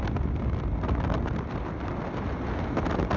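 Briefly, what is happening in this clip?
Wind rushing and buffeting over a phone's microphone on a moving open vehicle, with the vehicle's running noise underneath.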